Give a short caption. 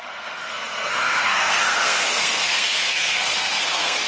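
SNCF TGV Duplex double-deck high-speed train passing at speed.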